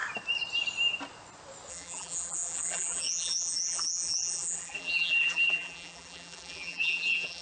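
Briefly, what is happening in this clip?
Small songbirds calling.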